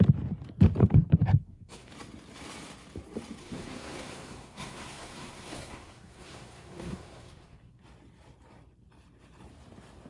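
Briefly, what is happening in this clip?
Tissue paper in a clothing box rustling and crinkling as it is handled and pulled aside, with a jacket being lifted out. Two spells of loud, muffled bumping.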